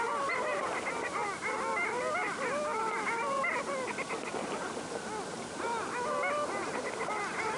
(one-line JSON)
{"title": "Seabirds taking over the bay from ice: Kaberneeme, Estonia", "date": "2011-04-18 14:53:00", "description": "Winter gone from everywhere else, islets of ice still dominate the bay at this southern coast of the Bay of Finland. Birds are loudly taking over, however, on this sunny windless late April evening.", "latitude": "59.51", "longitude": "25.29", "altitude": "3", "timezone": "Europe/Tallinn"}